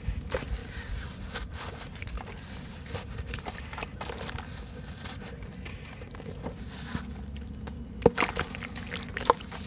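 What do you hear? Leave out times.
Soft sand-cement chunks being crushed and crumbled by hand, a gritty crunching with many small sharp cracks throughout and crumbs falling into water.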